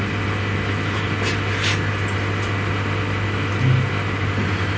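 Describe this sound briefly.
Steady low electrical hum from the workshop machinery.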